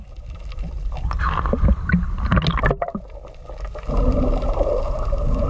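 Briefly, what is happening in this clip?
Seawater sloshing and bubbling around a camera held at the sea surface, turning into a steady muffled rush while the camera is under water.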